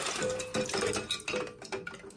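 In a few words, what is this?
wind-up toy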